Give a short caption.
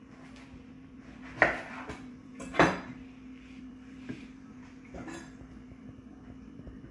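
Kitchen items knocking and clinking on a countertop as they are handled: a handful of separate sharp knocks.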